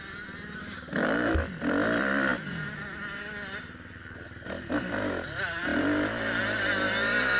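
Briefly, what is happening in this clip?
Motocross dirt bike engine ridden hard on a dirt track, revving up in loud surges and falling off between them, its pitch rising and falling again and again. A few sharp knocks stand out over it.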